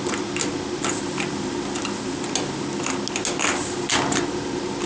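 Irregular sharp clicks of the pushbuttons on a ThyssenKrupp Traditional elevator car panel being pressed, about ten in all, over a steady low hum inside the hydraulic elevator car as it slowly levels.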